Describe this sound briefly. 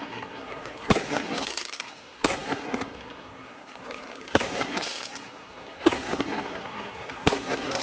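Aerial fireworks firing and bursting.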